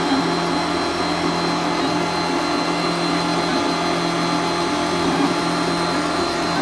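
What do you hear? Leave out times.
Geeetech A10 3D printer running a print: a steady mechanical hum made of several held tones over a noise bed, from its cooling fans and moving motors.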